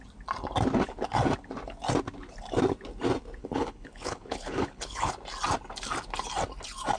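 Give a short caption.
A person chewing hard ice cubes: a rapid, irregular run of sharp crunches and cracks as the ice breaks between the teeth, with one louder crack late on.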